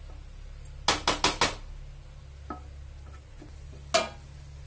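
Wooden spatula knocking against the rim of a metal cooking pot: four quick taps about a second in, a few faint ones, then one more near the end, over a steady low hum.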